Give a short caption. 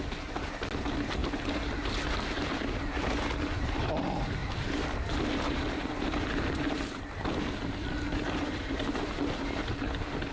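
Mountain bike riding down a dirt singletrack: wind rushing over the microphone, tyres rolling on the trail and the bike rattling over bumps, with a steady hum running underneath.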